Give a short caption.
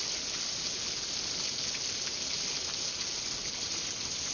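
Heavy rain pouring steadily onto a wet asphalt road and grassy roadside: an even, dense hiss with no let-up.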